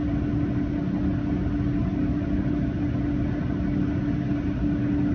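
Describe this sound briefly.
Steady background hum: one constant low tone over a faint even rumble, unchanging throughout, with no distinct events.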